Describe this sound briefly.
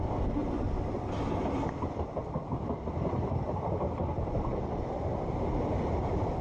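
A train passing at speed on the track right beside the listener: a loud rush of wheels on rails and air.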